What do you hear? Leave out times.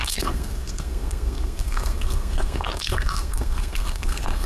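Close-miked biting and chewing of flaky egg yolk puff pastry, many short crisp crackles of the layered crust breaking at irregular intervals.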